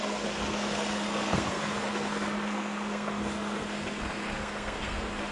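Steady rushing ambience of wind on the microphone and running water, over a constant low hum. A brief sharp tick just after the start.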